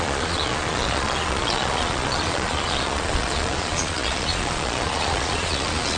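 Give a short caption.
Wind blowing through trees, a steady rustling hiss, with many short high chirps scattered throughout.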